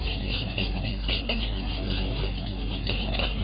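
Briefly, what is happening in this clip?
A fork scraping and ticking rapidly against a stainless steel bowl as it fluffs up couscous soaked in warm water and butter.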